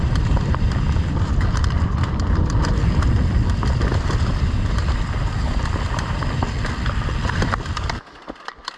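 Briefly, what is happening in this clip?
Wind rumbling on the microphone, with the tyres and frame of a Fezzari Cascade Peak mountain bike rattling and clattering as it is ridden fast down a dirt trail.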